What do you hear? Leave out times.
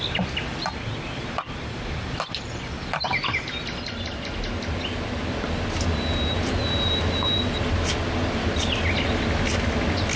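Hatchet chopping short lengths of wood on the ground.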